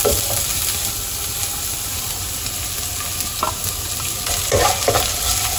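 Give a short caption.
Sliced shallots and chillies sizzling in hot oil in a non-stick wok, stirred with a wooden spatula that scrapes and knocks against the pan.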